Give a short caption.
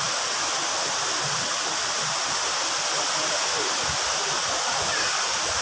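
Waterfall pouring: a steady, loud rush of falling water that does not let up.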